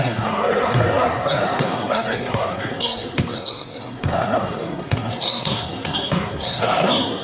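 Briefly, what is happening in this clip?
Basketball dribbled on a hardwood gym floor, repeated thumps with short high sneaker squeaks, over the murmur of crowd voices echoing in the gym.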